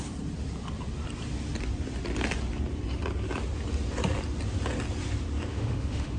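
Someone chewing potato crisps, with faint irregular crunching.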